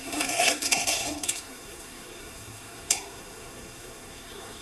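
Metal kitchen utensils clinking: several light ringing clinks in the first second and a half, then a single tap about three seconds in.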